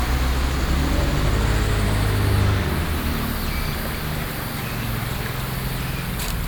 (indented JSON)
{
  "title": "石觀音坑, Gongguan Township - Small stream",
  "date": "2017-09-24 16:44:00",
  "description": "Small stream, traffic sound, Binaural recordings, Sony PCM D100+ Soundman OKM II",
  "latitude": "24.54",
  "longitude": "120.87",
  "altitude": "107",
  "timezone": "Asia/Taipei"
}